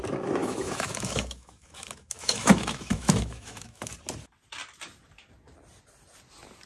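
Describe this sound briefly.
Rummaging through a wooden crate of stored belongings: irregular knocks, thumps and rustling as binders, papers and plastic boxes are lifted and shifted.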